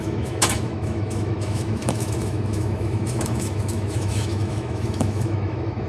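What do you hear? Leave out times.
Scissors snipping and cracking through a sea urchin's shell.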